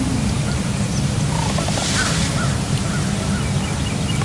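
Steady low outdoor rumble with faint, scattered bird calls, a few short ones in the second half.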